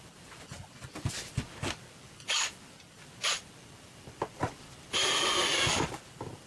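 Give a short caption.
Cordless drill driving screws down through a wooden pontoon deck. It comes in short runs of the motor.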